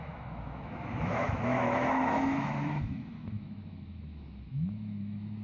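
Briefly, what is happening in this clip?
Rally car passing at speed.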